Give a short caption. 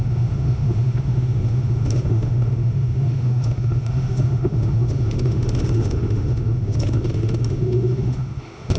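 Steady rumble of wind and trail noise on a riding mountain biker's camera, with scattered clicks and rattles from the bike.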